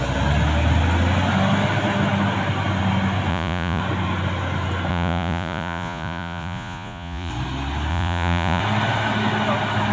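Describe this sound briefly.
Caterpillar D6R XL bulldozer's diesel engine running under load as it pushes brush and soil with its blade.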